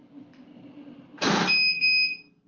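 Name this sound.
air pistol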